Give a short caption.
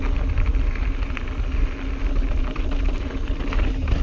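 Ride noise from a YT Jeffsy mountain bike on rocky dirt singletrack: steady wind buffeting on the action-camera microphone over the rolling tyres, with frequent small clicks and rattles from the bike over rocks and bumps.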